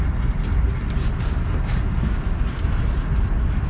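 Steady low rumble of background noise, with a few faint metallic clicks of a timing chain being laced around the cam sprockets.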